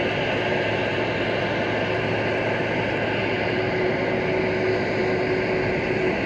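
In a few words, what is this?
jet engine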